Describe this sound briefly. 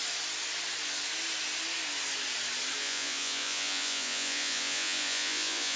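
Super stock pulling tractor's turbocharged diesel engine at full power, dragging a weight-transfer sled, its pitch wavering up and down as the load changes.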